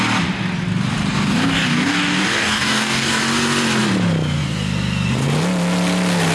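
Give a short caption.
T-Maxx monster truck's engine revving hard again and again, its pitch climbing and falling over and over, with a few brief drops in level.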